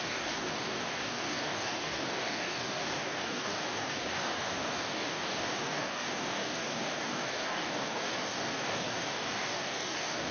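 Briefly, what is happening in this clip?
Sechelt Rapids tidal current on a large flood tide: fast water steadily rushing and breaking over a standing wave.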